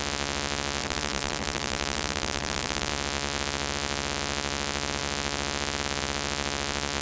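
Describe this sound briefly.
Steady electrical buzz with many overtones, unchanging throughout.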